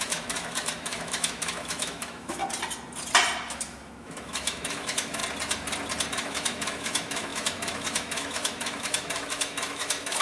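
Cowboy CB4500 heavy-duty walking-foot leather sewing machine, driven by a DC servo motor through a gear reducer, stitching two layers of lightweight upholstery leather. Its needle and feed make a rapid, even clicking over a steady motor hum, with one sharp, louder clack about three seconds in.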